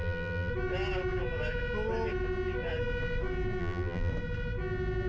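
A fire engine's two-tone siren, alternating between a low and a high note about every two-thirds of a second, sounding on a priority-1 emergency run. It is heard from inside the cab over the steady rumble of the engine and road.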